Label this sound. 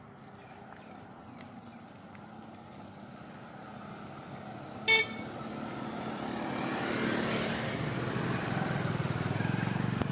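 vehicle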